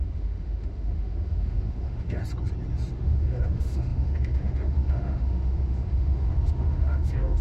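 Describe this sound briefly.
Steady low rumble of a coach bus on the move, heard from inside the passenger cabin, with a man talking over it.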